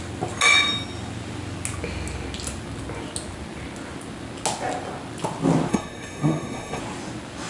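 A sharp metallic clink that rings briefly, with a few faint ticks after it: the metal measuring cup knocking against the syrup bottle. Later come a few soft, low sounds of a dog playing with its toy.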